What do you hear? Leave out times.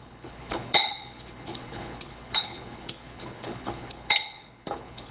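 Metal fork clinking and scraping against a ceramic bowl in irregular taps while mashing shredded chicken and soft cooked vegetables together.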